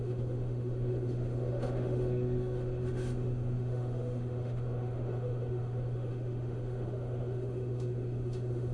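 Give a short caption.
Steady low hum of building machinery.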